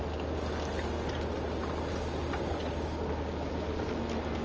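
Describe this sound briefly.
Diesel engine of a custom Cat 330 steep-slope excavator running steadily at working speed, a constant low hum with a few held tones. Scattered light clicks and cracks sound over it.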